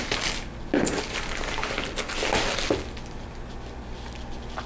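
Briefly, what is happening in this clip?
Plastic shrink wrap crinkling as it is cut with scissors and pulled off a cardboard box, in irregular bursts with a few sharp crackles.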